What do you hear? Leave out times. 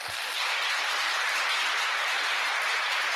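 Audience applauding. The clapping swells at once, holds steady.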